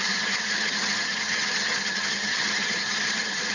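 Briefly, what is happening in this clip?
CNC router spindle running steadily with a straight bit facing a wooden board, a constant motor whine mixed with the hiss of the bit cutting.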